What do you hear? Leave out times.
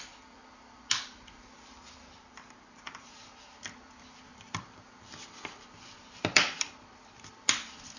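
Irregular sharp clicks and taps of tweezers and small phone parts against a Huawei Mate 20's frame as a module is positioned and pressed into place, about eight in all.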